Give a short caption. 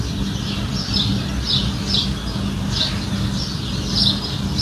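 Many small birds chirping in quick, short notes throughout, over a low, steady background hum and rumble.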